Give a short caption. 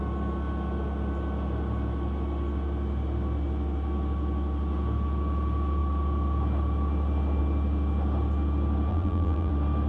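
KiHa 120 diesel railcar running along the line, heard from inside the passenger cabin: a steady low drone of engine and rail noise with faint whining tones that drift slowly in pitch.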